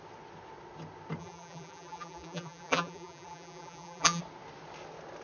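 A few sharp clicks and knocks, the loudest about two and a half and four seconds in, over a faint steady hum.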